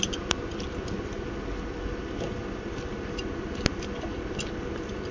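A few light clicks and taps as jumper wires are moved on a breadboard, over a steady low hum.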